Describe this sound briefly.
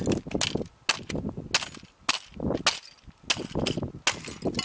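A 1:18 scale Ferrari model car cracking, snapping and crunching under sneaker soles stamping and grinding on paving stones.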